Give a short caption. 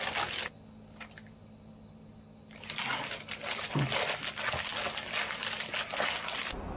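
Disposable plastic glove crinkling and wet pancake batter squishing as a hand mixes kimchi, beef and pancake flour in a plastic container, in irregular crackly bursts.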